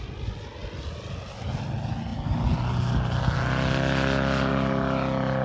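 Large RC Yak 54 aerobatic plane's Valach 420 petrol engine and propeller running. It grows louder as the plane makes a low pass, is loudest about four seconds in, and drops in pitch as the plane passes and climbs away.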